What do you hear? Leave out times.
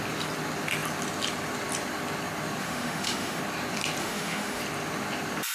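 A person eating instant noodles from a frying pan: chewing and slurping, with scattered sharp clicks of metal tongs and a ladle against the pan.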